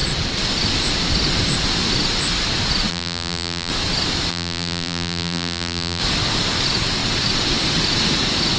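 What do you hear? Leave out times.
Crickets chirping in a steady, even rhythm.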